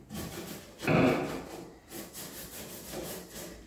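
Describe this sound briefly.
Paintbrush bristles brushing chalk paint onto bare wood in a run of short strokes.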